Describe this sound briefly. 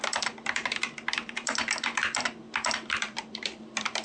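Fast, continuous typing on a GK61 60% mechanical keyboard with lubed Gateron optical switches: a dense stream of key clacks with a brief pause.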